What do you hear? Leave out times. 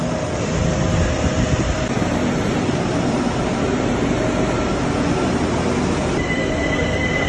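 BTS Skytrain electric train running at an elevated station platform: a steady rumble of wheels on rail.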